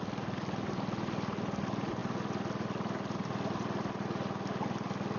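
Small wooden boat's motor running steadily with a fast, even pulse, with water rushing along the hull.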